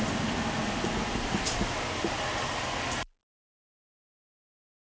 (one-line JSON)
{"title": "Rue Philippe de Girard, Paris, France - Rails de la gare de l'est", "date": "2021-04-03 13:52:00", "description": "Voici un enregistrement d'un train passant sous les rails de la gare de l'Est, le son est réverbé par la voute de la place Jan Karski", "latitude": "48.88", "longitude": "2.36", "altitude": "54", "timezone": "Europe/Paris"}